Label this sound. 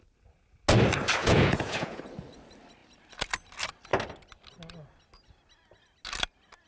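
rifle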